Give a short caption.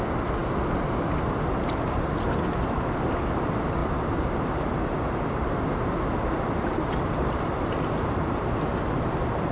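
Steady rushing of fast-flowing river water below a dam spillway, an even noise that does not change.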